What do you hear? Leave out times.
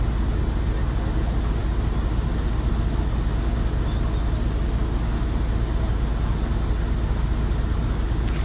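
Steady low outdoor rumble with no distinct events, of the kind made by distant engines or machinery.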